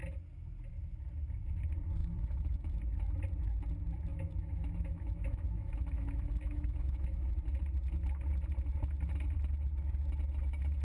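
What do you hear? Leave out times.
Suzuki Samurai 4x4s driving over a dirt trail.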